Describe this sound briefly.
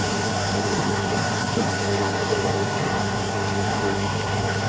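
Banana pancake batter sizzling in a hot frying pan.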